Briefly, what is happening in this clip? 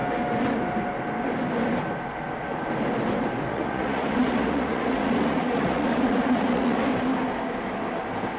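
Odakyu 9000 series electric train running between stations, heard from inside the car: a steady rumble of wheels on rail with a motor tone.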